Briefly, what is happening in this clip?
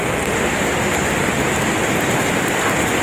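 Steady rain falling on a wet asphalt street and puddles, an even hiss with a few sharper drop ticks.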